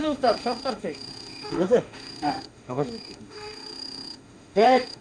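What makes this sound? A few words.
cricket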